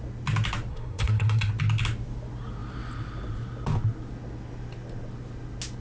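Computer keyboard typing: two short runs of keystrokes entering a password, then a single louder click about three and a half seconds in, over a steady low hum.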